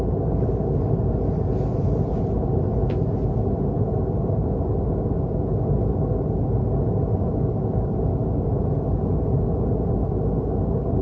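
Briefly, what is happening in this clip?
Steady low background hum of room tone.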